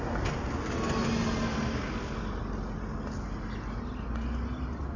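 Street traffic: a motor vehicle passes on the road, its engine and tyre noise swelling about a second in and then fading into steady background traffic.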